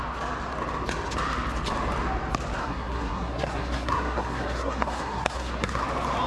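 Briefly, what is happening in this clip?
Pickleball paddles hitting a plastic ball in a rally: several sharp pops at uneven spacing.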